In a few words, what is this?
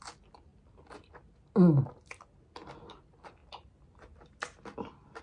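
chewing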